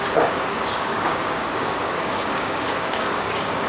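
A steady background hum and hiss, with one brief soft knock about half a second in.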